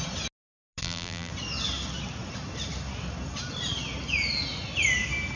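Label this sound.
animal calls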